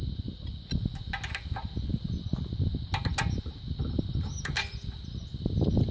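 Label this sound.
wind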